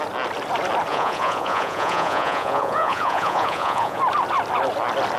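A flock of snow geese calling continuously, many overlapping honks, with one goose close by splashing and calling in the water.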